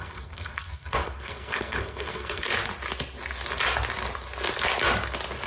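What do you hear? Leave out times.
A plastic bubble mailer being handled and pulled open by hand: irregular crinkling of the plastic and bubble-wrap lining, with many short, sharp crackles.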